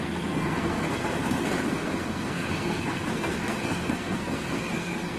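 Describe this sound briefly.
CSX freight train of open-top hopper cars rolling past at close range: steady rumble of steel wheels on rail, with a dense clatter of clicks as the wheels pass over the rail joints.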